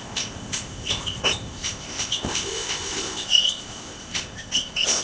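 Marker writing on a whiteboard: a run of short scratchy strokes with brief high squeaks, the loudest squeaks a little past halfway and again near the end.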